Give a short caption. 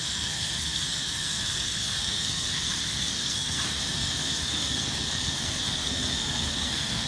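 Steady chorus of insects, a continuous high-pitched drone that never breaks.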